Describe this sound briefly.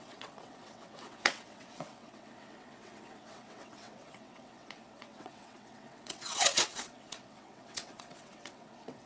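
Masking tape being pulled off its roll and pressed onto a cardboard shipping box: scattered light taps and rubs.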